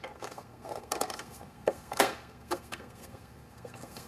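Plastic clicks and knocks as the front plastic gauge cover is snapped onto a GM instrument cluster and the cluster is handled. A sharp click comes right at the start, followed by scattered lighter clicks.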